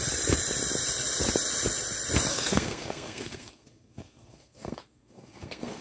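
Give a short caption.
Air hissing out of a vinyl inflatable's tail valve as hands squeeze its chambers to deflate it, with handling noise from the vinyl.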